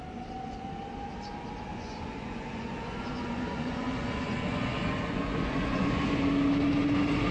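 Class 440 (Alstom Coradia Continental) electric multiple unit pulling away, its traction-motor whine rising steadily in pitch as it gathers speed, over the rumble of its wheels. It grows louder throughout.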